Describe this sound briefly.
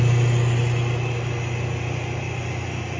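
Emco 8.6 metal lathe running with no cut.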